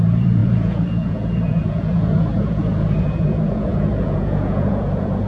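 Steady low engine hum, like a motor vehicle running nearby, holding an even pitch throughout. Faint short high peeps come and go above it.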